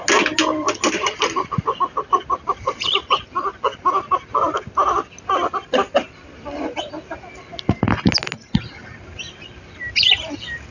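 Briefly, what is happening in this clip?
A flock of hens clucking in short, irregular calls.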